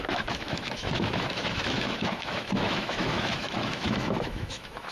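Cardboard boxes rustling, crunching and bumping in quick, irregular bursts as a puppy digs and scrambles through a pile of them.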